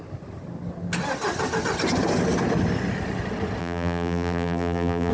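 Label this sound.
engine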